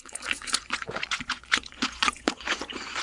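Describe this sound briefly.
Close-miked eating of crab ramyeon.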